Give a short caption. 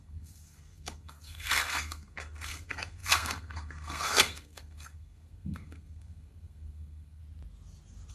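Crunchy slime being pressed and peeled out of plastic moulds by hand, giving crackling, tearing bursts in several short clusters over a low steady hum.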